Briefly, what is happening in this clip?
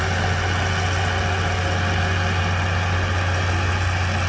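Komatsu crawler bulldozer's diesel engine running with a steady low drone, dipping briefly in pitch late on.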